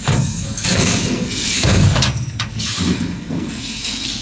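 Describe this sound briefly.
White sheet-metal door panel of a steel parcel locker being handled and fitted to its frame: metal knocks and scrapes.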